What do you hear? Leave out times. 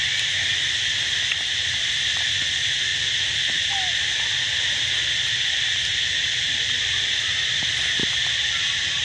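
A dense insect chorus buzzing steadily at a high pitch, unbroken throughout.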